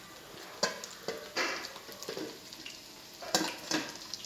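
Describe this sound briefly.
Marinated fish slices shallow-frying in oil in a pan, a steady sizzle, with several sharp clinks and scrapes of a metal spatula against the cookware at irregular intervals.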